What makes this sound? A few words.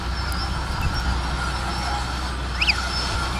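car engine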